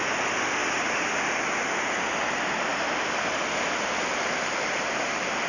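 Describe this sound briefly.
Two-tiered mountain waterfall rushing steadily over rock.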